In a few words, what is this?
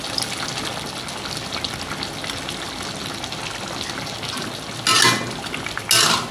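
frying food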